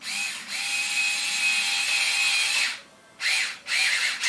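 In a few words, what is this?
power drill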